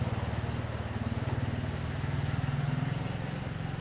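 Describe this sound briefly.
Diesel locomotive engine rumbling low and steady as the train approaches.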